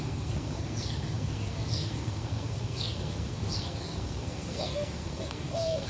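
A bird chirping over and over, short high notes that slide downward, about once or twice a second, over a steady low outdoor rumble.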